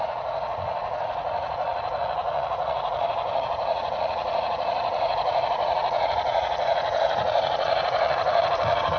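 HO-scale model of the Santa Fe 'Blue Goose' streamlined 4-6-4 steam locomotive running with its passenger train, its onboard sound playing a steady running sound through a small speaker. The sound grows a little louder as the train approaches, with fine clicks of wheels over rail joints from about halfway through.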